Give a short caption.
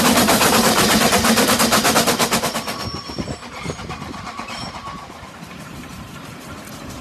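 Narrow-gauge steam locomotives running past close by, with steam hiss and wheels clattering on the rails.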